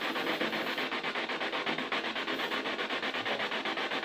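Loud, steady rasping static, pulsing evenly at about ten pulses a second.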